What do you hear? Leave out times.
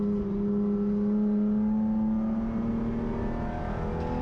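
Spec3 BMW E36 race car's straight-six engine heard from inside the stripped cabin, pulling hard around the track.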